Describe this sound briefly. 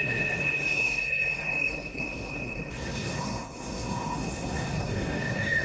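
Freight train of covered hoppers and centerbeam flatcars rolling past, a steady rumble of steel wheels on rail.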